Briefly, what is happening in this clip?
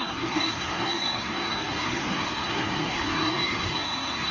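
Boeing 747-400's jet engines running at taxi power as the airliner taxis close by: a steady, loud jet noise with a constant high whine over it.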